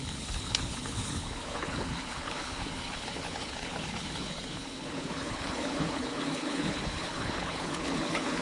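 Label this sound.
mountain bike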